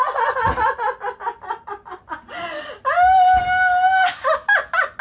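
A dog whining and yelping in quick short cries, then one long held whining howl about two and a half seconds in, followed by more short whimpers. It is fretting because someone it wants to follow has just left the house.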